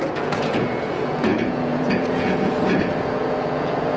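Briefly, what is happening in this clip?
A crane's diesel engine running steadily while a heavy steel frame is hoisted on chains, with a few sharp metal knocks from the load and rigging.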